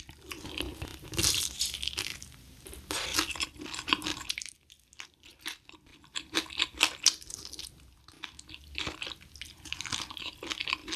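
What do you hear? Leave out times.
Close-miked crunching and chewing of crispy spicy-glazed fried chicken (Kyochon Red Combo), bite after bite of crackling skin.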